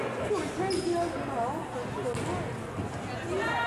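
Players' voices calling out across a gymnasium, with a couple of sharp thuds of a volleyball bouncing on the hardwood floor, about half a second in and just past two seconds.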